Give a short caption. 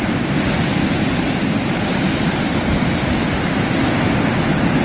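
Ocean surf breaking and washing up the beach, a steady rush of waves, with wind rumbling on the microphone.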